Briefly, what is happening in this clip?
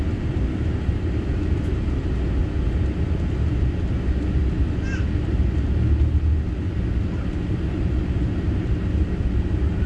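Steady low rumble of engine and airflow noise inside the cabin of a Boeing 787-8 Dreamliner on approach, heard from a window seat beside its General Electric GEnx engine.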